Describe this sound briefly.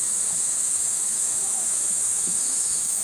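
A chorus of cicadas keeps up a steady, high-pitched drone.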